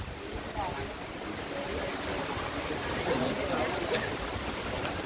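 Steady rain falling, an even hiss, with faint voices in the background.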